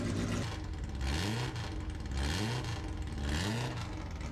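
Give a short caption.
Vintage racing sports car's engine running at a steady fast idle.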